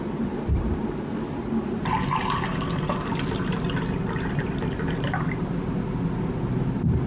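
Water poured from a bottle into a glass tumbler, splashing and filling for about three seconds. A soft low knock comes before the pour and another near the end.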